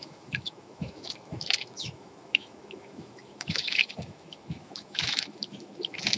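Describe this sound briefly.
House sparrows bathing in a shallow pool: irregular small splashes and flicks of water.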